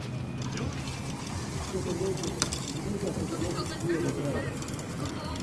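Moored passenger boat's engine running as a low steady rumble, with indistinct voices of people talking nearby in the middle.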